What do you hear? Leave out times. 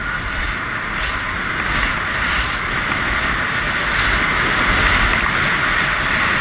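Skis hissing and scraping over groomed snow on a downhill run, with wind buffeting the microphone.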